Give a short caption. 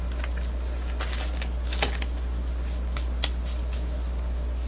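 A steady low hum, with a handful of faint, scattered clicks and crackles.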